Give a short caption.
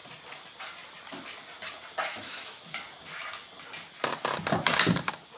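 A Golden Retriever and a Maltese playing on a hardwood floor: panting and scattered sharp clicks of claws and paws on the boards.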